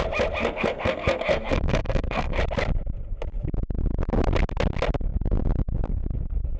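Airsoft gun firing a long full-auto burst: a fast, even run of sharp cracks, about ten a second, that stops abruptly about two and a half seconds in. After it come a few scattered single cracks over a steady loud low rumble.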